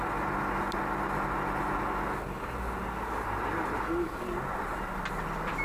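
Fire truck's diesel engine running steadily, its note shifting about two seconds in, with a couple of faint clicks.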